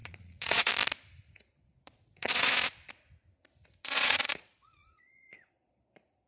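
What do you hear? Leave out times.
Aerial fireworks going off one after another.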